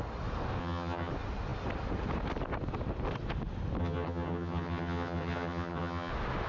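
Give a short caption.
Wind buffeting the camera microphone.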